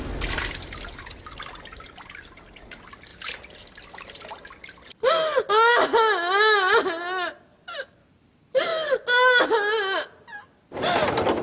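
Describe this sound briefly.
A girl crying hard.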